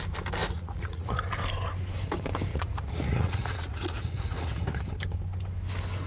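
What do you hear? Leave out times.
Close-miked chewing of a Subway sub sandwich: wet mouth sounds with many short, sharp clicks and smacks, over a steady low hum.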